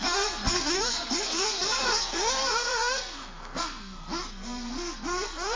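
Nitro RC buggy's small FX glow engine revving hard in quick throttle bursts, its high pitch sweeping up and down with each burst. Around the middle it falls to lower, slower revs for about a second, then the rapid revving picks up again.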